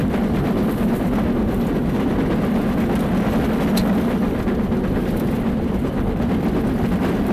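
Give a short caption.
Rail bike running along the track at speed: a loud, steady rumble of its wheels and running gear on the steel rails, unbroken throughout.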